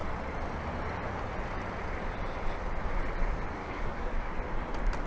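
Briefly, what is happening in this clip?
A step-van food truck's engine running as the truck pulls away and turns across a parking lot. By its sound it is a gasoline V8, which the owner takes for a 350 rather than a Cummins 4BT diesel.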